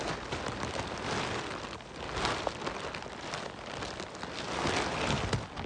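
Close rustling and light crackling of grass and forest litter as chanterelle mushrooms are picked by hand, the noise swelling and fading unevenly.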